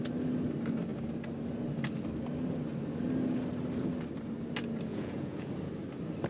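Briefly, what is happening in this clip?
Truck engine running heard from inside the cab while driving, its pitch rising and falling a little, over a steady rushing noise with scattered sharp ticks.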